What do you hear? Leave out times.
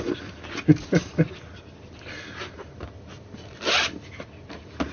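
Samoyed puppy shuffling and digging about on a fleece blanket.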